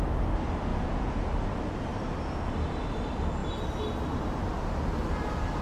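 Steady low rumble of city street ambience: road traffic noise along a busy street, with a few faint high chirps about three seconds in.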